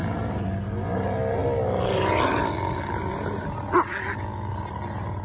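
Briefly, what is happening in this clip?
A tiger growling and snarling while play-fighting with a husky, over a steady low hum.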